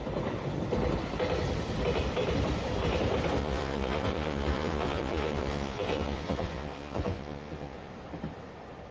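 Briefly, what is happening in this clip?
A five-car JR Shikoku 8000-series electric limited express passing at speed, its wheels clattering over the rail joints.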